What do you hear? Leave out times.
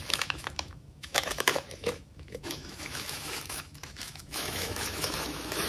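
Clear plastic wrapping and tissue paper crinkling and rustling in irregular bursts with short pauses, as a small leather-trimmed handbag and its wrapped chain are handled.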